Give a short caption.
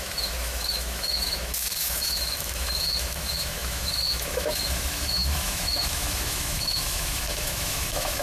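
Crickets chirping again and again at one high pitch, over a steady low rumble from the wood-burning can stove and its pot of water at a rolling boil.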